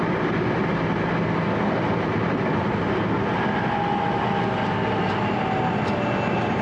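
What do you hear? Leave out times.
Hitachi VVVF inverter and traction motors of a JR West 223 series 1000 electric train, heard from inside the motor car over the steady rumble of running on the rails.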